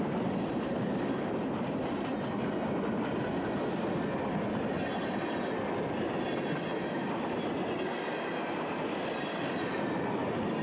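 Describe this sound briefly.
Cars of a long freight train rolling past close by: a steady rumble of steel wheels on the rails.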